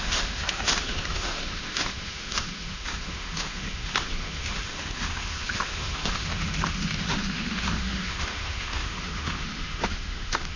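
Footsteps on a dirt and gravel hiking trail, irregular steps about one or two a second, over a steady rushing hiss.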